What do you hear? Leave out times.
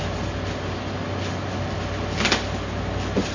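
Plastic bags rustling as frozen food packs are handled in a styrofoam cooler.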